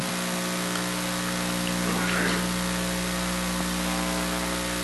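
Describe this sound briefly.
Steady electrical mains hum.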